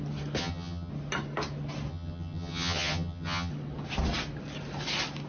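Light clicks and rustles of toast and a spatula being handled on a china plate as a sandwich is put together, with one sharp thump about three and a half seconds in. A low steady hum runs underneath.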